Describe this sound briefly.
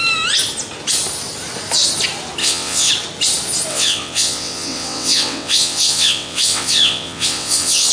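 Baby macaque crying: runs of short squealing calls that rise and fall in pitch, broken by harsher shrieks.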